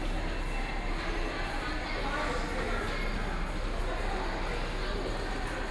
Hsinchu Station - Underpass
walking in the Underpass, Sony PCM D50 + Soundman OKM II
Dong District, Hsinchu City, Taiwan, 24 September 2013, ~19:00